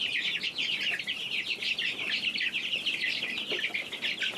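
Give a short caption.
A flock of young chickens peeping continuously in a dense, busy chorus of high chirps.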